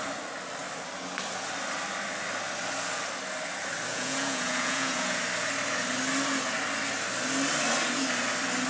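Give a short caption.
Four-wheel-drive vehicle's engine revving hard in repeated surges as it climbs a steep muddy track.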